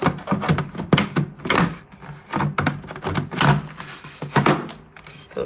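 Lid of a Vitamix FoodCycler FC-50 food recycler being set on the bucket and twisted to line up and lock: a string of short clicks and knocks, the loudest two a little before four and five seconds in.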